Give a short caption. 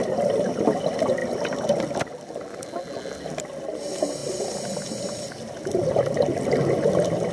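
Scuba diver breathing through a regulator underwater.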